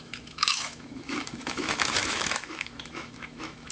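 A person biting into a ketchup Doritos tortilla chip with a sharp crunch a little over half a second in, then chewing it with dense, crisp crunching that thins out over the last second or so.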